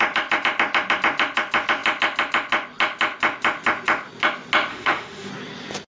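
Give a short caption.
Knife slicing garlic cloves on a wooden cutting board.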